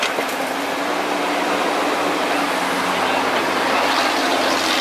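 Kubota KX91-3 mini excavator's diesel engine running steadily, with a few sharp clicks or knocks just at the start and a hiss swelling near the end.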